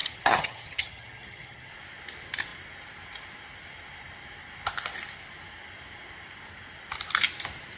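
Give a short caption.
A small metal blade cutting into a bar of soap: four short bursts of crisp crackling clicks as chips break off.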